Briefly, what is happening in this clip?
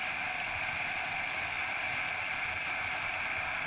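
Steady rolling noise of a dog-training cart's wheels running over a gravel road behind a four-dog husky team.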